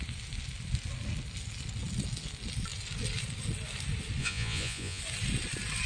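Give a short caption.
Chopped mutton liver sizzling in oil with onion and tomato in a flat iron pan over a wood fire, while a metal spatula scrapes and stirs against the pan.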